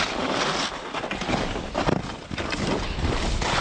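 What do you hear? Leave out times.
Wind buffeting a helmet-mounted action camera's microphone while skiing downhill, with skis hissing and scraping over hard-packed snow.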